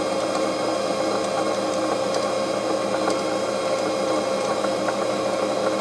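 Grizzly G0745 micro metal lathe running with no cut, its motor and spindle turning the chuck with a steady whine, spinning smoothly. A few faint ticks sound over it.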